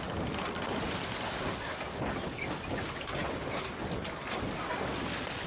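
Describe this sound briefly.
Wind blowing across the phone's microphone in a steady, uneven rumble, with scattered short knocks and clicks through it.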